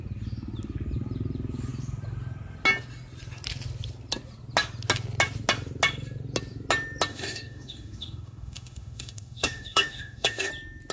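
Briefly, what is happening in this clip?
Metal cleaver chopping whole fish on a chopping board.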